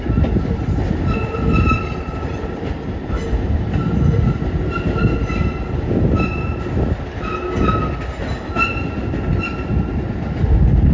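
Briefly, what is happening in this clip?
New York City Subway shuttle train pulling out and passing close by: a quick run of wheel clicks over the rail joints with a steady whine.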